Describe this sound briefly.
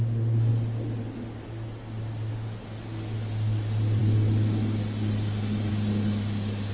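A low, steady humming drone that slowly steps down in pitch.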